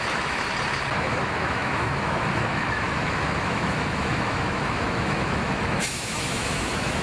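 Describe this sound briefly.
City street traffic with heavy buses running.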